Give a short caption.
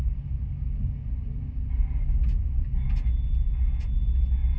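Doosan DX225 crawler excavator's diesel engine working under hydraulic load, heard from inside the cab as a deep, steady rumble.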